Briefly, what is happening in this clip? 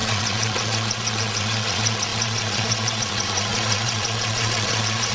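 Praga RN truck's six-cylinder petrol engine idling steadily.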